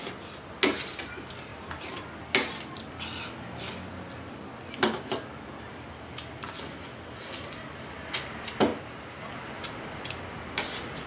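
Steel spoon clinking and scraping against a stainless steel plate and bowl while eating rice: scattered, irregular sharp clinks, a few louder ones among many light taps.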